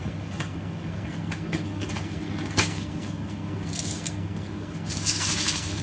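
Sesame seeds poured from a small container into a terracotta bowl: a short trickling hiss about three and a half seconds in, then a longer one a second later.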